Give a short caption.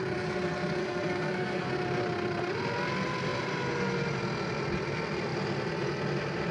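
Electric motors and gear drivetrains of radio-controlled scale crawler trucks whining as they crawl slowly.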